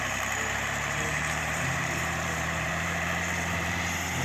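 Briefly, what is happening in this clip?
Diesel engine of a Randon RK 430B off-road dump truck running steadily at a low hum while its bed tips up to dump a load of soil.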